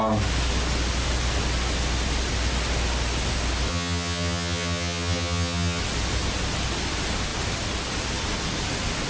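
A short spoken syllable at the start, then a steady hiss with a low hum underneath: the noise floor of an old videotape recording of a quiet room.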